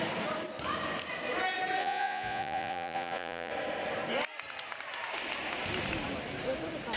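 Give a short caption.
Basketball dribbled on a gym floor during a game, under near-constant shouting voices of players and spectators.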